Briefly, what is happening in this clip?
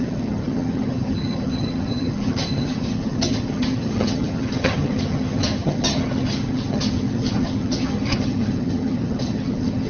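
Light, scattered taps and clicks from handling a vinyl reborn doll limb, paintbrushes and a makeup sponge while paint is dabbed on, over a steady low electrical hum.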